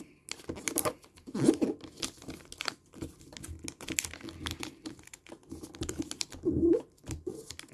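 Blue origami colored paper rustling and crinkling as fingers fold its corners in to the centre and press the creases flat, with many irregular small crackles.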